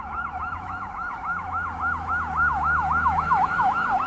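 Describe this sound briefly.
Police car siren in a rapid up-and-down yelp with engine and traffic rumble beneath, passing very close: it swells to a peak and fades away.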